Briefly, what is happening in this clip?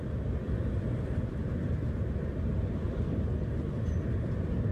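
Inside the cabin of a 700 series Shinkansen running at speed: a steady, loud low rumble from the running gear and track.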